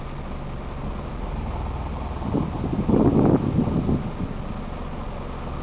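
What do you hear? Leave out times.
A car's engine and road noise heard from inside the cabin while driving, the engine note stepping up and down.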